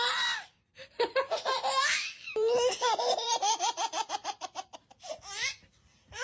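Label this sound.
laughter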